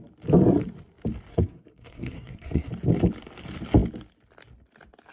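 Plastic packets of frozen fishing bait being handled: crinkling and rustling plastic, broken by several sharp knocks.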